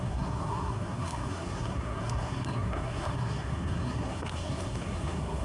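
Rural outdoor ambience: faint, scattered bird chirps over a steady low rumble. A few sharp clicks, the loudest about four seconds in.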